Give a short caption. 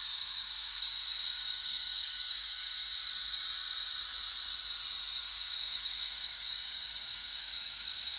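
Piko HO-scale Vossloh G6 model diesel shunter with a DCC sound decoder running with its freight wagons on curved track: a steady high hiss from the small speaker and the wheels on the rails, with faint thin tones above it and no deep engine rumble.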